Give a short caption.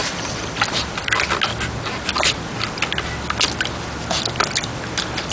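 Schipperke dog pawing and splashing at water in a shallow plastic mini pool: many irregular slaps and sloshes, some louder than others.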